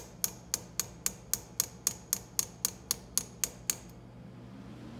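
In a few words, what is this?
hammer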